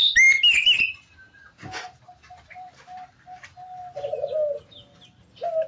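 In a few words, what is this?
magpie-robin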